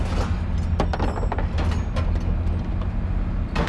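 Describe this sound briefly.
Scrap metal (light iron) clanging and crashing again and again as pieces are lifted out of a pickup bed and thrown onto a pile, with a steady low engine rumble underneath.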